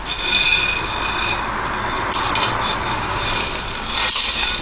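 Cumin and coriander seeds being tipped into a blender jar: faint rattles and light clicks, with a brief rustling pour about four seconds in.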